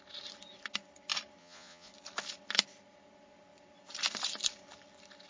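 Clear plastic shrink wrap being slit and peeled off a smartphone box: scattered sharp crackles, then a short burst of crinkling a little after three and a half seconds in.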